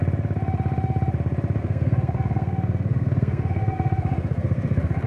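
Motorcycle engine idling close by, with a railway level-crossing warning alarm sounding behind it: a two-tone signal switching back and forth between a higher and a lower pitch about once a second, warning that a train is approaching.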